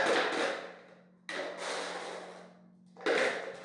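Small stones dropped a few at a time into a clear plastic PET bottle, clattering against the plastic. There are three drops, each rattle dying away within about a second.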